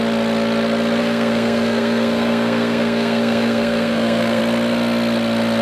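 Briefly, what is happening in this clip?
Stihl gas backpack blower's two-stroke engine running at high throttle while blowing snow off a path.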